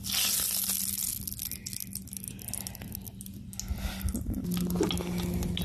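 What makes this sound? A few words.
sizzling oil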